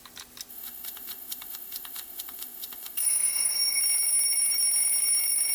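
A clock ticking quietly, then about three seconds in an alarm clock goes off with a steady ring that holds.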